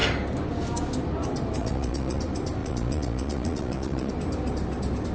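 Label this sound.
scissors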